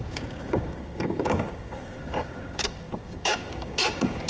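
Hard plastic clicks and knocks, with a few short scrapes, as a phone holder is seated and screwed onto a dash mount with a Phillips screwdriver. There are about eight irregular strokes, the loudest about one and a half seconds in and three short scrapes near the end.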